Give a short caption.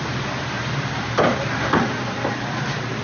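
Sharp chops of a cleaver or knife striking a cutting board as fish are cut, a few irregular strikes.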